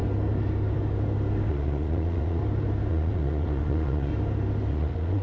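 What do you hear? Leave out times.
Tug's newly installed Caterpillar marine diesel running steadily under way on a trial run, a constant low drone with no change in pitch.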